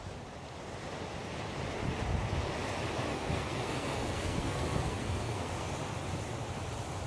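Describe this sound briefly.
Wind buffeting the microphone over a steady wash of sea and surf.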